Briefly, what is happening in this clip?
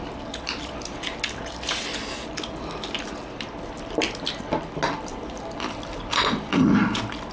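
Eating sounds at a table.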